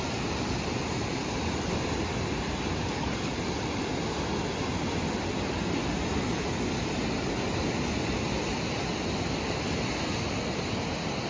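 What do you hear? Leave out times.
Ocean surf washing and breaking over rock ledges, a steady rush with wind buffeting the microphone.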